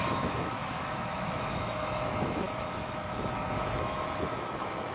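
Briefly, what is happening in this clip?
Ropa Tiger 6 self-propelled sugar beet harvester at work: a steady diesel engine drone with several steady whining tones over it.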